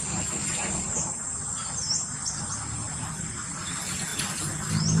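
Insects trilling steadily at a high pitch, with a few short chirps over it.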